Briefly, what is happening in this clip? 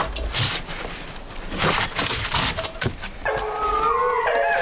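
Handling noise from packing a hard-shell suitcase: clothes rustling, and clicks and knocks as the case is shut and lifted.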